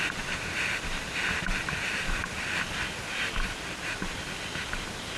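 Footsteps crunching on a dirt forest trail, a step every half-second to a second, over a steady rush of river water.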